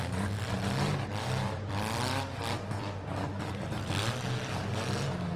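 Six-cylinder demolition derby car engines revving, their pitch rising and falling again and again.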